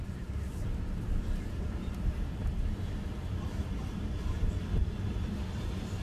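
Car interior noise while driving: a steady low rumble of the road and engine heard from inside the cabin.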